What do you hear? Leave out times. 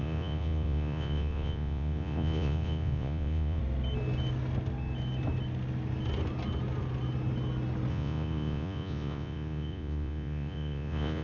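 IHI 30VX mini excavator's diesel engine running under load, its hydraulics rising and falling as the arm and bucket work, with a few clanks. A rapid high alarm beeping sounds over it most of the time.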